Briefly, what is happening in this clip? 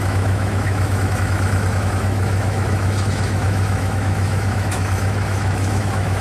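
Engine of a truck-mounted forklift running steadily with a deep hum while it lifts a pair of one-ton quarry blocks off a flatbed trailer.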